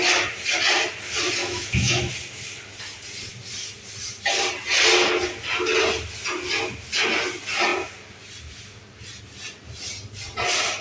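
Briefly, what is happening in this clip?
Scrubbing a wet concrete floor by hand.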